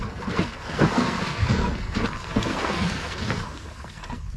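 Water splashing at the surface beside a small boat's hull as a hooked porgy is brought alongside, with wind rumbling on the microphone; the splashing dies down near the end.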